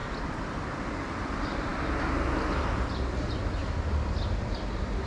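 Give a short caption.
Bernina Express train rolling along the track, heard from on board: a steady low rumble with a light, even ticking over it.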